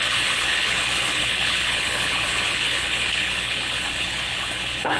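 Prawns frying in oil in a pot, a steady sizzle that slowly dies down as tomato-onion paste is poured over them. Near the end come a few sharp knocks.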